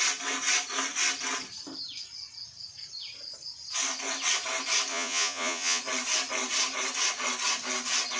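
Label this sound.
bamboo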